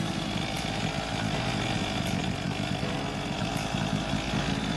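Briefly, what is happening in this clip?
Small 50 cc two-stroke single-cylinder engine of a motorised penny-farthing bicycle running steadily at idle, with no revving.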